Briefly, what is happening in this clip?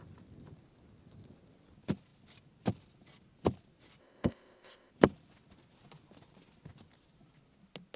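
Bamboo construction work: one loud thump.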